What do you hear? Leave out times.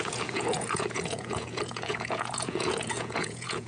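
Close-up wet, sticky chewing of a soft, chewy rice cake (tteok) filled with hotteok-flavoured syrup: dense, irregular mouth smacks and squelches.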